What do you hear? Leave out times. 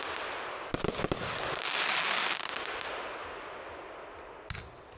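Fireworks going off.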